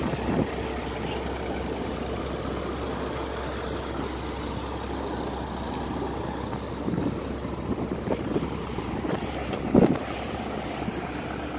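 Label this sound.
truck engine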